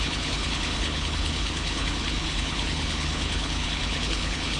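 Motorhome's carbureted gasoline engine idling steadily, heard up close through the open engine cover, on fast idle as it warms up. It has an exhaust leak that the owner says can be heard inside the coach.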